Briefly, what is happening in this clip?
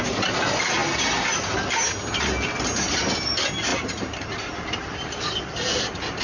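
Cat D11R crawler bulldozer's diesel engine running with its steel tracks clanking and squealing.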